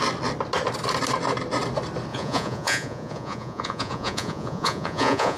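Allen wrench turning small screws through a 3D-printed plastic bracket into a 3D printer's back panel: irregular small clicks and scrapes of metal on plastic, with a sharp click about two and a half seconds in.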